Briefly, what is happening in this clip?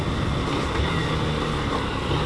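Motorcycle engine running steadily while riding.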